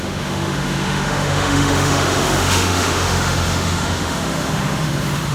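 A motor vehicle engine's low, steady hum, a little louder from about half a second in.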